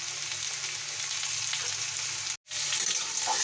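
Teasel gourd and potato pieces sizzling steadily in hot oil in a karahi, with many small crackles. The sound cuts out for a moment about two-thirds through, then a spoon stirs and scrapes through the pieces.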